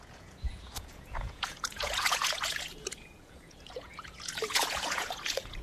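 A whole gutted snapper swished and rinsed in shallow salt water, splashing and dribbling in two spells, about one and a half and four and a half seconds in.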